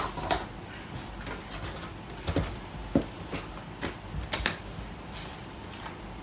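Paper manuals and cardboard packaging handled by hand: rustling with a scattering of light taps and clicks, the sharpest about a third of half a second in and several more over the next few seconds.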